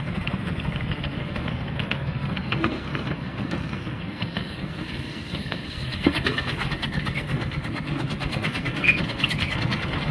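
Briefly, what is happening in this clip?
Quarter-scale live steam train on 9-inch-gauge track running steadily: the continuous rumble and clatter of the riding cars' wheels on the rails.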